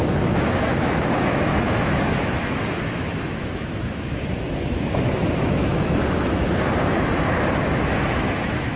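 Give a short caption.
Rough surf left by a passing typhoon, breaking on a sandy beach and nearby rocks.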